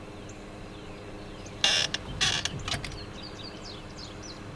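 Folding camp chair creaking and rustling as a person gets up out of it: two loud bursts about two seconds in, then a few clicks. Faint bird chirps follow.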